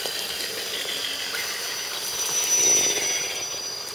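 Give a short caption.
Steady high-pitched insect drone that swells and fades several times, mixed with the faint crunch of dry leaves and the electric whine of 1:10 scale RC crawler trucks creeping down a leaf-strewn dirt trail.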